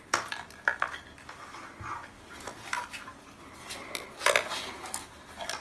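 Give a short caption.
Hard plastic case of an ACR SARLink personal locator beacon being handled and its rear cover pressed back on: scattered light clicks and knocks.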